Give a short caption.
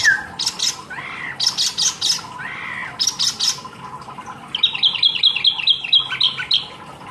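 Caged wambi mini songbird singing a long, varied run of phrases.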